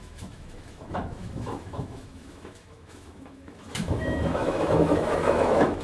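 Running sound heard from inside a JR Hokkaido 733 series electric train car: wheels rolling on the rails with a few knocks. About four seconds in, a sudden much louder rushing noise starts and lasts about two seconds.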